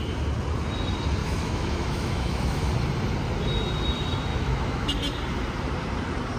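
Road traffic: a steady rumble of motor vehicles, with a louder low rumble coming in near the end.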